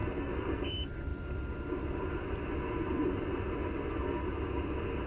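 HF receiver audio: steady hiss and static from the radio as it is tuned across the 20-metre band by taps on the panadapter screen. A short high beep comes about half a second in, followed by a faint steady tone for about a second and a half.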